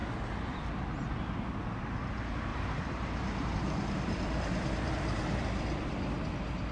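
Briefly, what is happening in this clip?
Airbus A350's Rolls-Royce Trent XWB engines on final approach.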